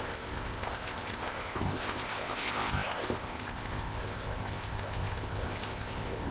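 Creek water rushing and splashing in the shallows, a steady noise with a louder splash about two and a half seconds in.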